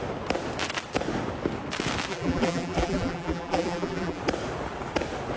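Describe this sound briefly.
A dense barrage of aerial fireworks going off all around: continuous overlapping bangs and crackling pops with no let-up.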